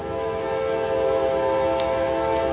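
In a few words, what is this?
train horn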